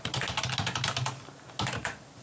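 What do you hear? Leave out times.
Typing on a computer keyboard: quick runs of keystrokes with short pauses between them.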